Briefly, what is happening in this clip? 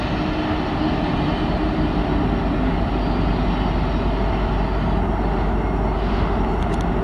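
Lead diesel-electric locomotives of a Union Pacific freight train passing, their engines running with a steady drone.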